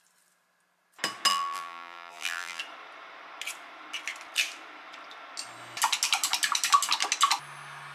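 Eggs tapped and cracked on the rim of a glass measuring cup: a sharp knock with a short ring, then scattered clicks. About five and a half seconds in they are beaten fast with chopsticks, a rapid clatter against the glass. Near the end this gives way to a steady faint hiss with a low hum.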